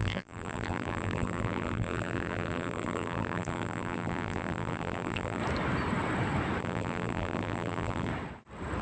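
Steady low background hiss of outdoor ambience with a faint, steady high-pitched tone over it, cut off briefly about half a second in and again near the end.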